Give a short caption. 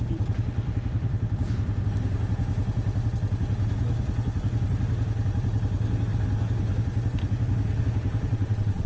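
Polaris ATV engine idling steadily.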